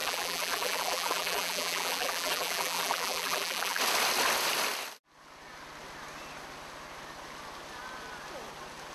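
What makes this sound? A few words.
rushing noise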